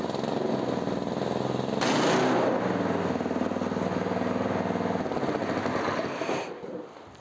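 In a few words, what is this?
tractor engine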